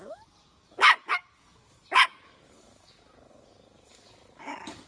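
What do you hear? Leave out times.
A dog barking in short, sharp, loud barks, sometimes two or three in quick succession. Three longer, lower drawn-out sounds fall between them.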